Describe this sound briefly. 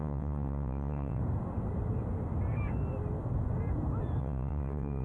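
Park birds calling off and on in short chirps and calls, some high and some lower, over a steady low rumble.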